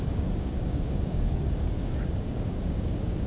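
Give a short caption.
Steady low rumble of wind buffeting the microphone of a camera set in cattails.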